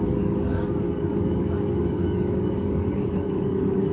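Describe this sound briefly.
Cabin noise inside a Boeing 737 MAX 8, heard from a window seat over the wing: the CFM LEAP-1B engines running at low ground power, a steady drone with several held tones.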